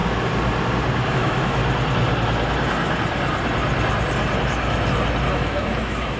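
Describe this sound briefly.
Diesel train running past.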